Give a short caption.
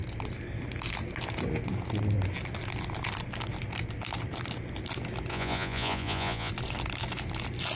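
Foil wrapper of a Pokémon trading card booster pack crinkling and tearing as it is torn open by hand, a dense run of small crackles.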